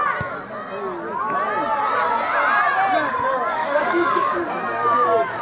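Many voices shouting and calling at once from soccer spectators and players, a loud overlapping babble of yells that runs through the whole stretch.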